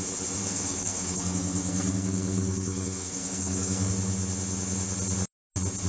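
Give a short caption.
Ultrasonic cleaning tank running with its microbubble-generating liquid circulation system: a steady hum made of several fixed low tones.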